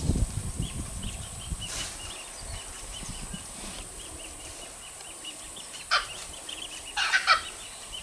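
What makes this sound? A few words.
ambience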